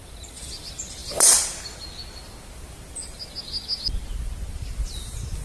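Golf club striking the ball on a tee shot: a single sharp crack about one and a half seconds in, fading quickly. Faint bird chirps follow, with wind rumbling on the microphone later on.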